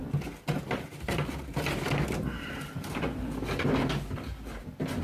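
Handling noise from a cardboard takeout box: irregular rustling and light knocks, with one sharper knock about two seconds in.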